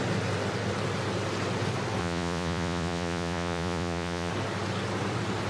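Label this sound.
spa bath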